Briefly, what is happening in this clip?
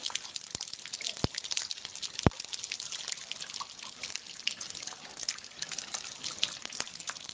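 Heavy rain falling on standing floodwater, a dense, steady patter of countless drops splashing. A few louder single drops stand out now and then.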